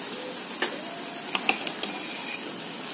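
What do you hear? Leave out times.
Besan (gram flour) frying in ghee in a metal wok, a steady sizzle.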